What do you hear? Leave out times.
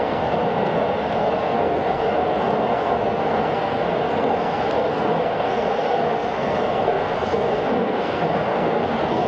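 Inside a 373 series electric train running at speed through a tunnel: a loud, steady noise of wheels on rail and rushing air.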